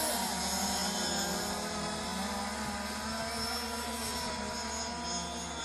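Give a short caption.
Radio-controlled model racing boat engine running at high revs on the water, a steady high-pitched whine whose pitch drifts up and down as it runs.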